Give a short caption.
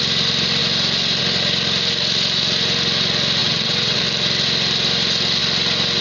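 The 6 HP Tecumseh H-60 single-cylinder engine of a 1967 Wheel Horse Lawn Ranger tractor running steadily, driving a 32-inch snowthrower as it clears snow.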